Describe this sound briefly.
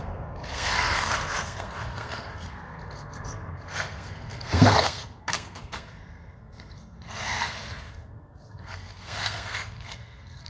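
Small electric RC car motor whining in long bursts as the car drives on concrete.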